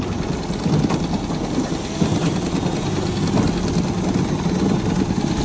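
Small outboard motor running steadily, pushing the fishing boat along at trolling speed.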